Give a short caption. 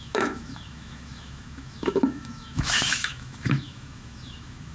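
Scattered clicks and knocks.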